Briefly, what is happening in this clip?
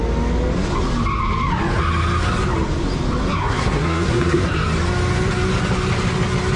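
Drift car's engine revving hard, its pitch rising and falling several times as the car slides through a corner, with tyres squealing.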